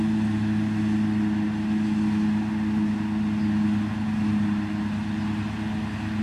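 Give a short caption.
Fortschritt E 281C self-propelled forage harvester and a Massey Ferguson tractor at work harvesting grass for silage: steady diesel engine running under load, with the harvester's chopper and blower.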